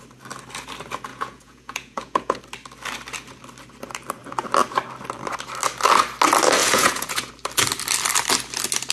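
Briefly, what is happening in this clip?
Crinkly packaging being torn open and crumpled by hand while a small Disney Doorables figure is unwrapped.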